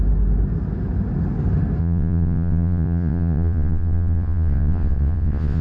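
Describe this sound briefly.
Inside a moving articulated city bus: steady engine drone and road noise, the engine's low hum shifting in pitch a few times as it changes speed, with a few brief clicks and rattles.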